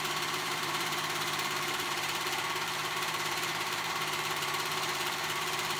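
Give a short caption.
Four-thread serger (overlocker) running steadily as it stitches a seam through knit fabric.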